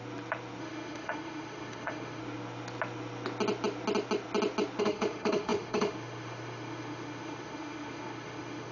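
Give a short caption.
Motorola A1200 touchscreen phone's keypad beeping as a stylus taps in a code.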